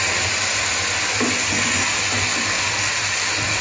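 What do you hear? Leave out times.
Wooden spatula stirring and fluffing cooked rice in a nonstick pot, with a few soft knocks against the pot, over a steady faint hiss.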